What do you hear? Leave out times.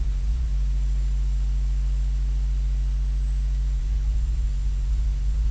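Steady low electrical hum, unchanging throughout, with a faint thin high-pitched whine above it.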